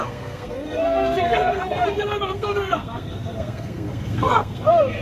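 Several voices talking over one another amid crowd chatter, with a steady low hum beneath.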